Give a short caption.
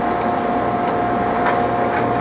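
Steady electrical hum with a constant mid-pitched whine, and a few faint metallic clicks as a hex wrench turns the screw in the collet.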